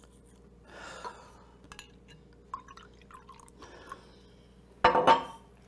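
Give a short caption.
Red wine poured into a wine glass with small glass clinks.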